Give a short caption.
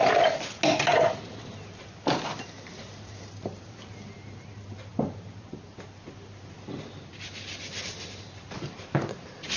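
Watercolour painting at a table: a brush clinking sharply against glass water jars and paint pots a few times.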